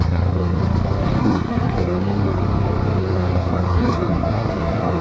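Dirt bike engine running at steady revs while riding along a trail.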